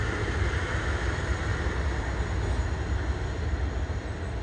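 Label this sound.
jet airliner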